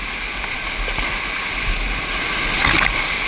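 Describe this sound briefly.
Whitewater rapid rushing and splashing around a kayak, heard from a camera at water level as waves wash over the boat and lens. Several sharp knocks come through the water noise.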